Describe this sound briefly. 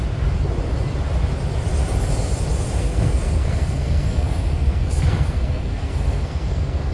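Autorack freight cars rolling past: a steady low rumble of steel wheels on the rails, with occasional clicks at the rail joints.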